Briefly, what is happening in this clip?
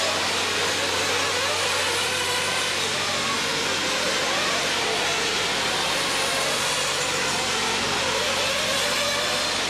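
Several 1/8-scale RC truggies racing on an indoor dirt track: a loud, steady mix of their motors and tyres that goes on without a break. A voice runs in the background.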